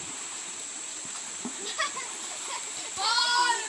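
Children splashing and playing in a shallow stream, with a child's high-pitched shout about three seconds in. A steady high whine runs underneath.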